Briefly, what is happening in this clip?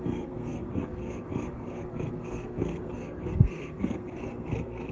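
Orange tabby cat purring faintly in a soft, steady pulse.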